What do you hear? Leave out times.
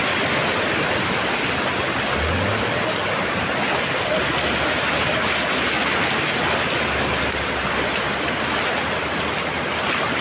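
Floodwater rushing across a paved highway as cars drive through it, with a low engine hum at times.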